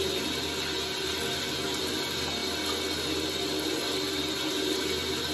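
Hands lathered with soap rubbing together over a bathroom sink, over a steady hiss in a small tiled room.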